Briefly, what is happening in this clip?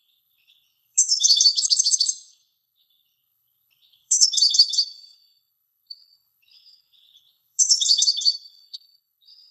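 European goldfinch singing.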